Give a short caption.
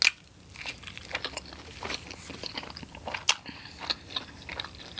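A person chewing a mouthful of sausage, egg and hash-brown breakfast burrito close to the microphone: a run of small mouth clicks, with a couple of louder ones.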